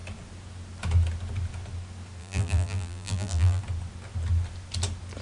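Typing on a computer keyboard: runs of quick key clicks, a short burst about half a second in, a longer run through the middle, and a few more clicks near the end.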